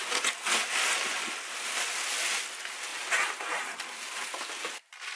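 Plastic air-pillow packing and cardboard box flaps rustling and crinkling as they are handled while unpacking a box. The rustling dies down near the end.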